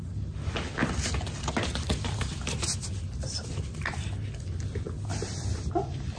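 Soft rustling and a run of light, sharp clicks as a dog comes close and takes a treat from a hand.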